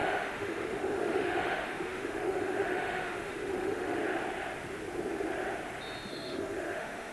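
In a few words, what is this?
crowd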